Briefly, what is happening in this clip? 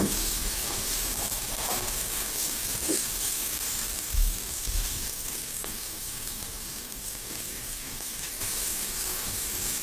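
Rabbit pieces sizzling and crackling steadily as they sear on a hot cast-iron grill grate, with a few short clicks of metal tongs against the grate as the pieces are turned.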